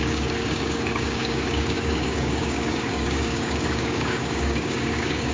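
Whole fish frying in hot oil in a pan: a steady sizzle and bubbling from the oil, with a steady low hum underneath.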